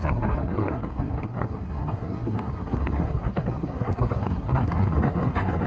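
Wind buffeting the microphone over surf breaking on a rocky seashore, a steady rough noise with uneven gusty rumbles.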